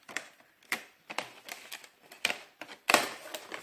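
Stiff clear plastic blister packaging crackling and snapping as a large craft lever punch is pulled out of it: a string of irregular sharp clicks, the loudest about three seconds in, followed by a brief rustle.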